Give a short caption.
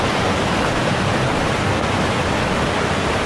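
Steady rush of mountain water.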